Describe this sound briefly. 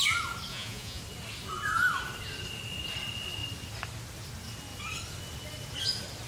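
Birds calling.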